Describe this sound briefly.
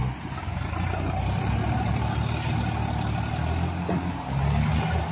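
Swaraj 744 FE tractor's diesel engine running, its revs shifting up and down a couple of times as it works the field.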